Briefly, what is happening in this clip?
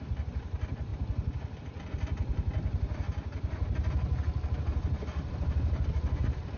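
Off-road utility vehicle's engine running with a rapid low throb as it rolls down a steep, rocky dirt track.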